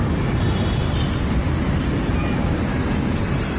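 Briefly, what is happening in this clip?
Distant twin-engine jet airliner at takeoff power during its takeoff roll.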